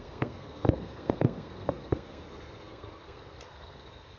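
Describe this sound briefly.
Aerial fireworks shells bursting.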